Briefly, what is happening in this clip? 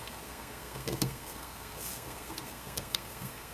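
Scattered light clicks and taps of small metal parts being handled and fitted on an AR-15 lower receiver: KNS non-rotating trigger and hammer pin hardware going in by hand, with a few sharper clicks among them.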